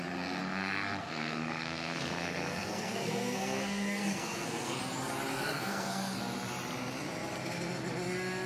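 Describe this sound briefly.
Several small racing motorcycles, a Moriwaki 250 MD among them, running on track: overlapping engine notes rise and fall as the bikes accelerate, shift and brake through the corners.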